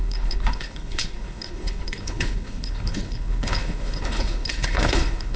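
Footsteps and the rubbing and knocking of a body-worn camera as the wearer walks through a house, scattered clicks at first, the steps coming heavier and closer together about four and a half seconds in.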